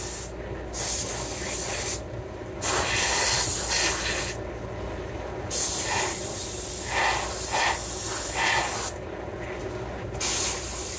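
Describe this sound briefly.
Airbrush spraying green paint onto a plastic model helicopter in about five short bursts of hiss, starting and stopping abruptly as the trigger is worked.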